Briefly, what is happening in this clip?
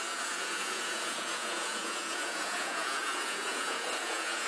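Model railway locomotive running around the track with a steady hiss.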